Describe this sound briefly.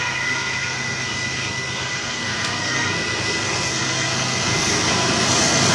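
Union Pacific diesel freight train at a grade crossing: the crossing bell rings over the growing hum of the approaching locomotives.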